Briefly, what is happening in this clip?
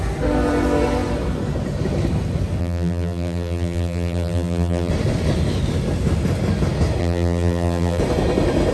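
Freight train passing close by.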